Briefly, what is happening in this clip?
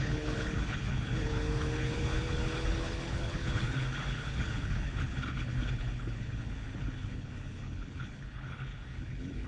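Sport motorcycle engine heard from on the bike, under a steady rush of wind. The engine note rises and falls again and again as the throttle opens and closes through the bends.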